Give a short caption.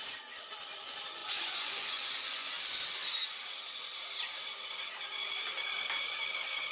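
Band saw running and cutting a long curve through a thick wooden block: a steady sawing noise with a faint high whine that comes and goes.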